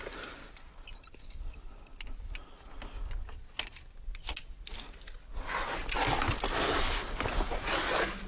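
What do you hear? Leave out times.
Metal climbing hardware, a rope ascender and carabiners, clinking and jangling during a fixed-rope ascent.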